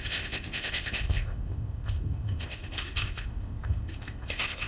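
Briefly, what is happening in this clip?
Whole nutmeg being grated on a small hand grater: quick rasping scrapes in three spells, with short pauses between them.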